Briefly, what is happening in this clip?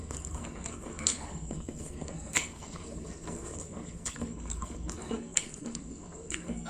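Close-up eating sounds of sauce-coated fried chicken being bitten and chewed.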